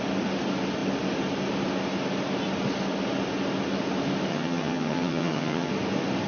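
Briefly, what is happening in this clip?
Steady engine drone and road noise inside a 2006 MCI D4500CL coach bus in motion.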